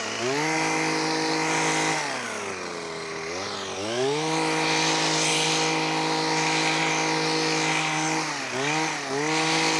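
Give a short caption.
Kawasaki TJ23V hedge trimmer's small two-stroke engine running at full throttle while it cuts into dense vines. It drops toward idle and revs back up again and again as the throttle is released and squeezed.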